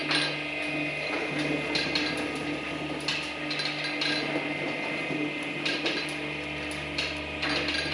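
Twin-shaft industrial shredder running, its motor humming while the interlocking hooked cutters turn and crush a bar of soft soap. Irregular metallic clicks and knocks come from the cutters over the hum.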